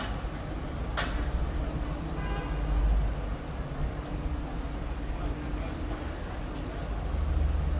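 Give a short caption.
City-centre street ambience.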